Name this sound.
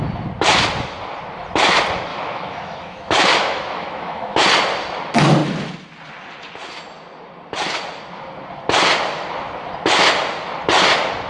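gunshot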